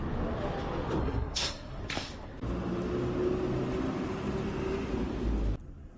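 Two sharp clacks about one and a half seconds in, then a steady machine hum with a low drone that cuts off suddenly near the end.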